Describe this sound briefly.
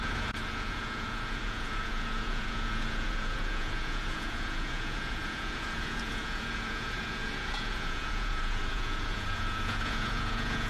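Rock core drilling rig running steadily, its drill rod turning in the rock.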